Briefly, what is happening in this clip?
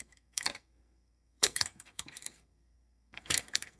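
A clothes hanger clicking and clattering against metal in short, irregular clusters of sharp knocks, with brief silent gaps between them.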